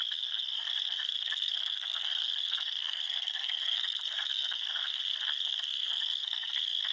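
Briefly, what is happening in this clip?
A dense spring frog chorus of overlapping calls that never breaks. High rising peeps of spring peepers stand out on top, over a thick layer of lower clucking and trilling from wood frogs and chorus frogs.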